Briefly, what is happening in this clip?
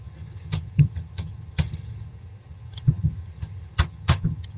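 Small cast-iron table vise being handled, with about a dozen sharp, irregular metal clicks and knocks as its screw handle is worked.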